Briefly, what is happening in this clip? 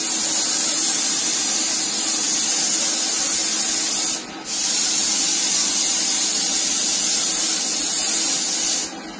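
Gravity-feed spray gun hissing as compressed air atomises paint onto a panel.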